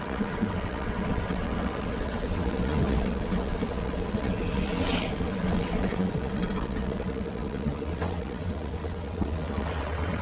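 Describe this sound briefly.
Car engine and road noise heard from inside the cabin while driving, a steady hum with a few light clicks.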